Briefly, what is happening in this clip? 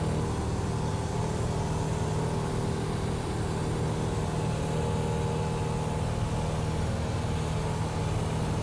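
Cessna 172's piston engine and propeller running steadily in flight, heard loud from inside the cabin: a constant low drone with a few fixed tones above it and no change in speed.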